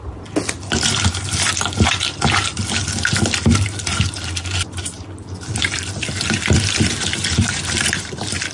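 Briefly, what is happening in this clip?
Kitchen and eating sounds in a small room.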